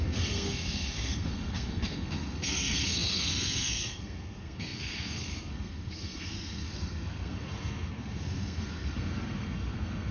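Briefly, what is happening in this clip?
Freight cars of a passing manifest train rolling by: a steady low rumble of steel wheels on rail, with high-pitched wheel squeal coming and going.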